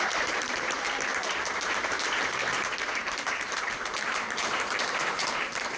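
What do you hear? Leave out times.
Audience applauding, dense clapping that slowly thins out.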